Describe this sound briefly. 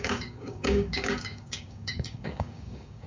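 A Craftmade ceiling fan's pull chain being worked by hand.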